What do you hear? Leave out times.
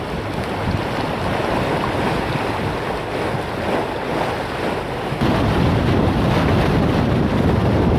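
Wind buffeting the microphone over the rush of water along the hull of a 1907 sailing boat under way.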